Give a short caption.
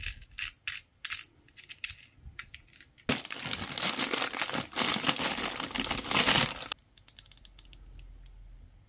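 Crinkly plastic wrap and packaging rustling in several bursts as it is peeled off small plastic toy figures, with small clicks and taps of hard plastic pieces being handled in between.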